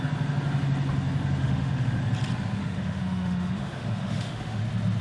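4WD pickup truck's engine working under load as it crawls up a deep muddy rut, the revs rising and falling, with a dip about four seconds in before it picks up again.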